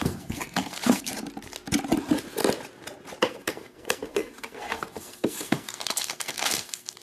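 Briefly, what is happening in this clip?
Cardboard trading-card box being opened by hand: the seal tab torn, the inner box slid out, and the packaging handled.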